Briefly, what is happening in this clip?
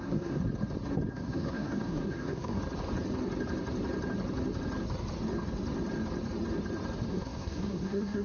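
Steam traction engine on the move.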